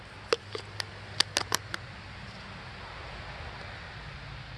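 About seven sharp clicks and taps of close-up handling in the first two seconds, then only a steady low background rumble.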